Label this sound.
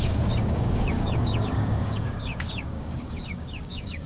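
chicken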